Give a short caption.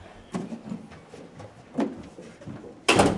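Cardboard box being handled: a few light knocks.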